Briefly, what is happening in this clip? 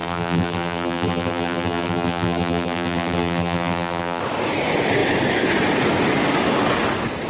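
Sea surf on a sandy beach: small waves breaking at the shoreline and foam washing in and out.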